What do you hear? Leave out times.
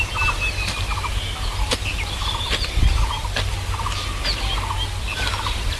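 Birds calling.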